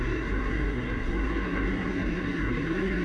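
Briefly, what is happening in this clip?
2003 Nissan 350Z's 3.5-litre V6 with a Nismo cat-back exhaust, heard inside the cabin at track speed.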